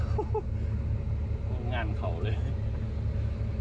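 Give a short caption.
Hydraulic excavator's diesel engine running steadily, heard from inside the cab as an even low rumble.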